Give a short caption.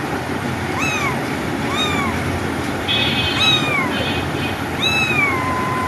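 A kitten mewing over and over.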